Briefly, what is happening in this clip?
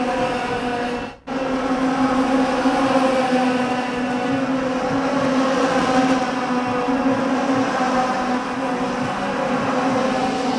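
IAME X30 125 cc two-stroke kart engines of the racing pack, running together at high revs as a steady, high-pitched drone.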